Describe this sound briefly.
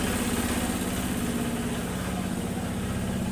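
An engine running steadily at idle.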